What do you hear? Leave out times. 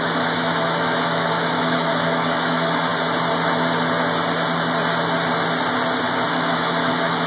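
A faint, steady low hum over a soft hiss, unchanging throughout, with no distinct calls or knocks.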